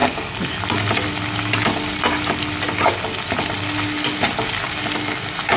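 Sesame-seed paste and fried fish sizzling in oil in a metal kadai, stirred with a metal spatula that scrapes and clicks against the pan every half second or so. The paste is being fried until the oil separates.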